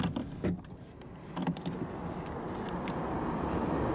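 Car door being opened from inside a Mercedes-Benz A-Class: the inside handle and latch click sharply twice in the first second and once more at about a second and a half, then a steady noise from outside swells as the door swings open.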